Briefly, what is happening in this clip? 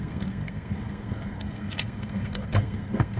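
A few light, irregular clicks and knocks from a wooden spatula in an aluminium cooking pot, over a faint steady hum.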